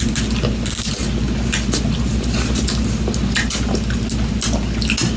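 Cooked crab leg shells being cracked and pulled apart by hand: irregular sharp little cracks and snaps, a few louder ones around half a second in and near the end, over a faint low hum.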